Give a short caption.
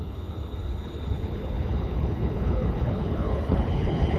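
A ScotRail electric multiple-unit train pulling away from the platform, its running noise building steadily as it gathers speed past.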